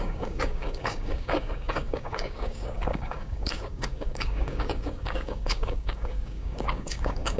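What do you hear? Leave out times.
Close-miked eating sounds: wet chewing and biting of fried rice, noodles and sausage, with many small mouth clicks and crunches, and now and then a metal spoon or fork scraping the plate.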